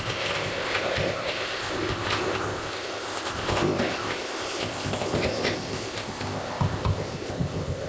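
Model diesel multiple unit running along the track: a steady low motor hum and rumble of wheels on the rails, with a few sharp clicks.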